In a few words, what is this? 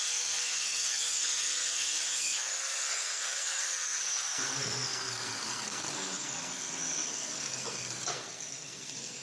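angle grinder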